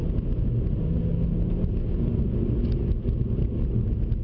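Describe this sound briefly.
BMW 135i's turbocharged 3.0-litre N55 inline-six, heard from inside the cabin under hard driving. The engine note climbs, drops back and climbs again several times.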